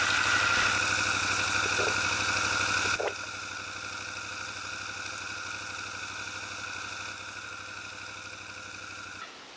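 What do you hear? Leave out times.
Small electric tyre pump running with a steady whir.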